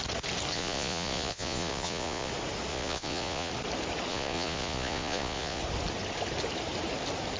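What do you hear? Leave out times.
Shallow river water running steadily over stones and sand, an even rushing noise with a few faint small clicks.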